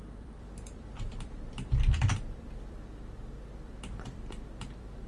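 Computer keyboard keys being pressed: scattered separate clicks, with a quick louder run of keystrokes a little over one and a half seconds in.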